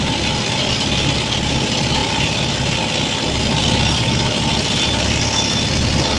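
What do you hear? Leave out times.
Boat engine running steadily, a continuous low chugging drone with a hiss above it.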